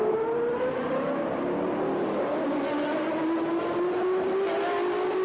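Race car engines accelerating one after another out of a corner, pitch climbing through the revs; the pitch dips once a little after half a second in, then climbs slowly again.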